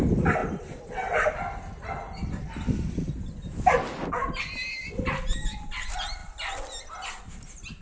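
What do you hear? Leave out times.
Two young dogs play-fighting, with a string of short yips and barks.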